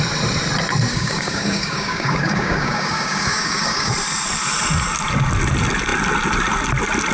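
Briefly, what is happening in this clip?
Underwater sound through a dive camera's housing.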